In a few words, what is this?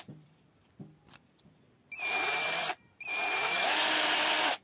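cordless drill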